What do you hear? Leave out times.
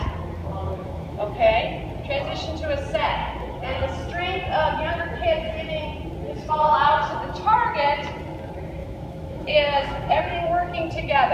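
Mostly a person talking.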